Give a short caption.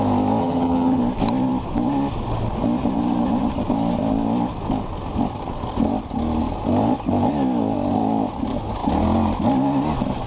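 Enduro dirt bike engine running hard and revving up and down as it climbs a rocky mule track, with frequent knocks and rattles from the bike jolting over the stones.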